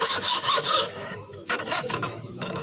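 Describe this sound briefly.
Hand file rasping back and forth across the edge of an old, rusty steel knife blade, in rapid, even strokes with a few brief pauses.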